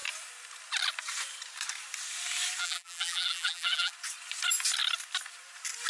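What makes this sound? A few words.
aerosol spray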